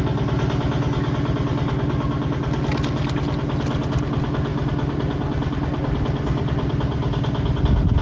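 An engine running steadily with a fast, even beat, with a few low thumps near the end.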